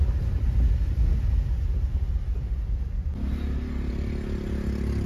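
Car driving along a flooded road, heard from inside the cabin: a steady low rumble of engine and tyres through water. About three seconds in, the sound changes abruptly to a steadier drone with a couple of held humming tones.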